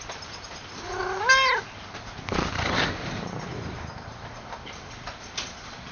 Soundscapes > Other
A Cat moans one time and then purr in the Microphone. Recorded Outdoor in the rain. Mono Omni Mic - Sennheiser MD21 Zoom F3
purr, Animal, mono, Rain, Cat, omni, zoomf3